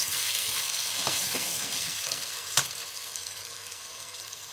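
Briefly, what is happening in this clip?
Mutton with onion and spices sizzling as it fries in a steel pot while a spoon stirs it.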